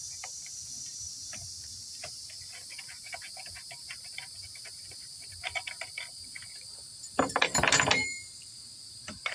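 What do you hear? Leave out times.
Small wrenches working the throttle linkage and carburetor nuts on a string trimmer: a long run of light metal clicks and ticks.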